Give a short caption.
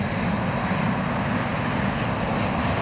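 Two DB class 294 diesel-hydraulic locomotives hauling a 14-wagon ballast train across a steel girder bridge: the locomotives' diesel engines drone steadily together with the wagons' wheels rolling.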